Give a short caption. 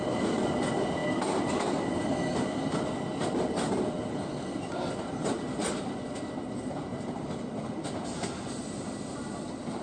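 London Overground Class 378 Electrostar electric train pulling out and gathering speed.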